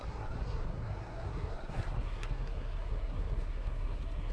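Freightliner semi-truck's diesel engine running steadily, heard from inside the cab as a low rumble, with a few light clicks.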